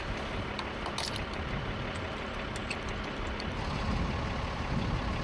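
An engine running steadily, with a few light metallic clinks about half a second in.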